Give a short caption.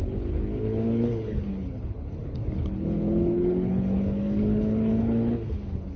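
Hondata-tuned 2007 Acura TSX's naturally aspirated 2.4-litre i-VTEC four-cylinder, heard from inside the cabin, pulling hard through the gears of its six-speed manual.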